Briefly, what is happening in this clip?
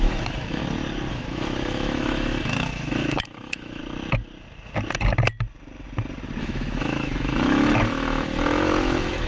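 Dirt bike engine revving up and down under load on a rough trail, with clatter and knocks from the bike over rocks and roots.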